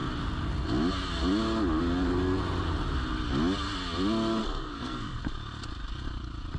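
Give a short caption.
KTM SX-F four-stroke motocross bike engine running hard on a dirt track. Its pitch climbs and drops again and again as the throttle is opened and shut.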